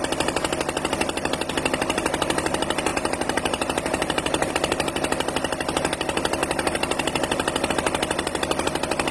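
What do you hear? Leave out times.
Boat engine running steadily, a fast even beat of firing strokes that holds the same pace throughout.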